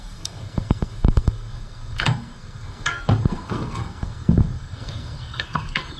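Irregular clicks and clinks of chopsticks and dishes knocking against a plate on a kitchen counter, a few of them ringing briefly.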